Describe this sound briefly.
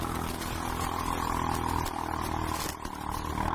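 ATV engine running as the quad rides down a trail.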